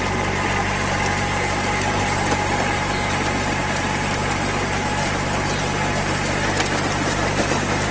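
Small Kubota diesel tractor engine running steadily while it drives a rear rotary tiller through soil.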